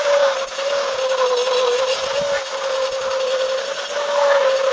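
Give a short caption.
Handheld angle grinder cutting grooves into a row of red clay bricks: a steady motor whine with gritty grinding noise over it that swells and fades as the disc is pushed along the bricks.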